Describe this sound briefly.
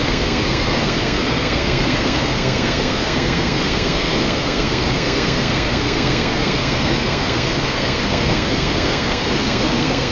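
Waterfall and rapids over rock: a steady, even rush of water that does not change.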